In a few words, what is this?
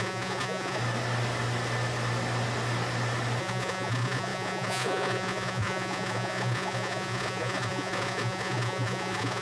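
machine hum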